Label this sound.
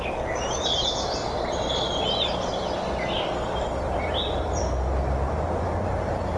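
bird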